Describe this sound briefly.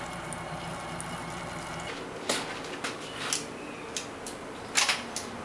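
Sliced lotus root sizzling in hot oil in a frying pan while wooden chopsticks turn it, a steady hiss with a few clicks.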